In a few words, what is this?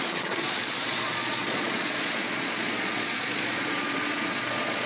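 press brake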